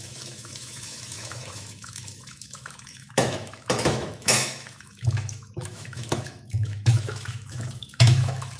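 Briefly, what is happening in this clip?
Water splashing in a stainless steel sink: hot water is poured over chicken feet in a metal bowl.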